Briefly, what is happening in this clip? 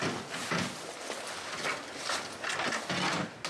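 Dry leaf litter crunching underfoot, with scattered irregular knocks and rustles as a stepladder is handled and climbed.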